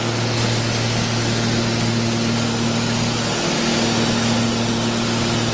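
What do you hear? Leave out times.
Twin piston engines and propellers of a Piper PA-31-350 Chieftain heard from inside the cabin while climbing after takeoff: a loud, steady, even drone with a low hum under the rush of air.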